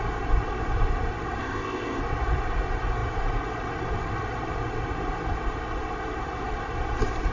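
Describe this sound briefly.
A steady hum of several held tones over a low rumble.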